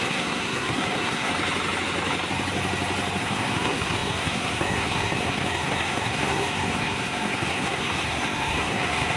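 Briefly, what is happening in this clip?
Band sawmill's engine running steadily with the blade turning but not cutting wood.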